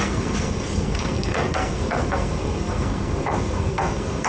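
Chalk tapping on a blackboard while words are being written: a string of short, sharp, irregular taps over a faint steady low hum.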